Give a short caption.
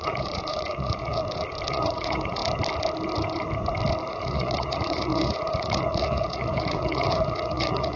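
A bicycle riding along a paved cycle path, heard from a camera on the bike: a steady hum with a few held tones and low rumble, broken by frequent small clicks and rattles.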